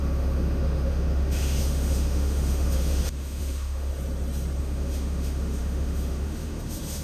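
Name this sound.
car air conditioner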